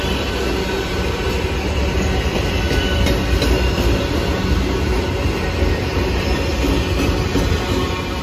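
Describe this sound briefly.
Enclosed autorack freight cars rolling past at track side: a steady rumble and clatter of steel wheels on rail, with thin, steady high squealing tones above it.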